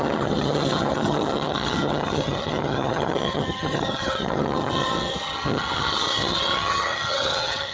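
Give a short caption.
Align T-Rex 700 Nitro RC helicopter in flight: its nitro glow engine and rotor run at high speed as a steady high-pitched engine note.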